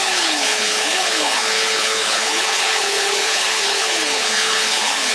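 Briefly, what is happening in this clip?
Sport motorcycle engines revving hard during a stationary burnout, running high and constant over a loud rushing noise.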